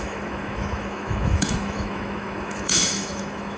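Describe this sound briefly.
Steel nail nippers cutting through a thick, fungus-hardened toenail: scattered clicks and crunches.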